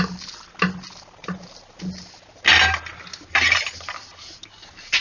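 A spatula scraping and knocking against a kadhai while stirring sticky jaggery-coated puffed rice. There are a few short light clinks at first, then louder, longer scrapes around the middle and again at the end.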